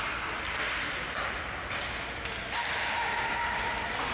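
Basketball game sounds in a gym: the ball thudding on the floor several times, with a louder sharp knock about three seconds in.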